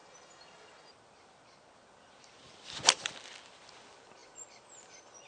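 A golf club strikes the ball off the tee with one sharp crack about two and a half seconds in, the shot played as a low stinger. Faint bird chirps near the end.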